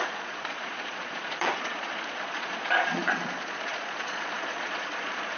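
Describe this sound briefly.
Chicken gravy simmering in a pan with a steady sizzling, bubbling hiss, broken by a few sharp knocks against the pan, about four of them loud.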